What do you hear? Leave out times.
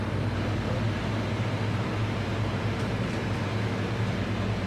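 Steady, loud machinery noise: an even hiss over a constant low hum that holds the same level throughout.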